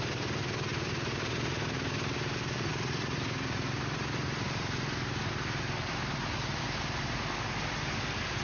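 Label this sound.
vehicle engine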